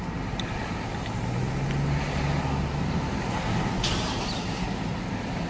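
Cabin sound of a 2003 Chevy TrailBlazer's 4.2-litre inline-six driving slowly in second gear: a steady low engine and road rumble. A low hum swells about one and a half seconds in and then eases. A brief sharp sound comes about three and a half seconds in.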